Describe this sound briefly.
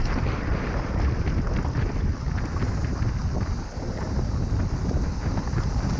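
Wind buffeting the microphone over the rumble and rattle of a Trek Remedy full-suspension mountain bike riding down a dirt and gravel trail, with many small clicks and knocks from the tyres and bike over rough ground.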